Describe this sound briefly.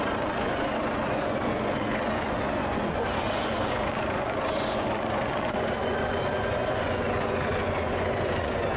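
A large vehicle's engine running steadily in traffic.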